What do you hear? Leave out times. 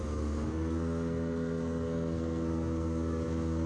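Outboard jet boat engine running under way, heard from the bow.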